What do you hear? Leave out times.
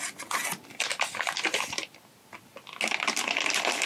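Thin white packaging wrap crinkling as hands fold it open around a camera. The crinkling comes in about five bursts with short pauses between them.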